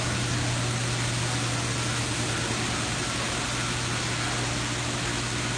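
Steady drone of brewery plant machinery and ventilation: a constant low hum under an even hiss.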